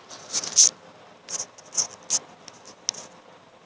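Handling noise from a handheld phone camera: a handful of short, scratchy rubs, the loudest about a second in, with smaller ones spaced through the rest.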